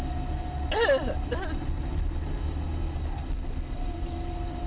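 Car driving on a country road, heard from inside the cabin: a steady low rumble of engine and tyres, with a faint steady hum above it.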